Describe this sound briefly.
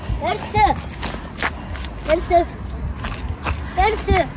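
Footsteps on asphalt with scattered light clicks, and a few short, soft high-pitched vocal sounds in between.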